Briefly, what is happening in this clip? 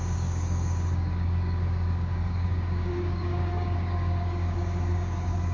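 An engine running steadily at idle: a deep, even drone that does not change.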